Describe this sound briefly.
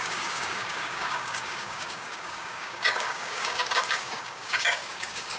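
Scattered light clicks, taps and rustling from hands and a tool working at a car's exhaust pipe from underneath.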